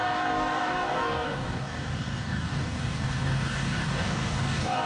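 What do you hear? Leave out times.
Approaching Union Pacific GE C45ACCTE diesel locomotive leading an intermodal train, its engine a low rumble under two long air-horn blasts.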